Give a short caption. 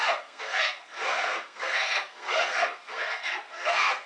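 A chainsaw's old saw chain being sharpened with a hand file.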